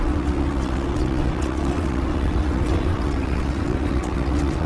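Hands kneading and squeezing a crusted iceberg slime, giving faint scattered crackles over a steady low background hum.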